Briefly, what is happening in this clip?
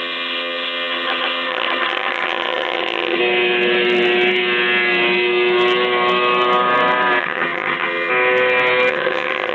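Snowmobile engine held at high revs as it skims across open water. The pitch stays high and steady, wavering slightly and sagging briefly a couple of times.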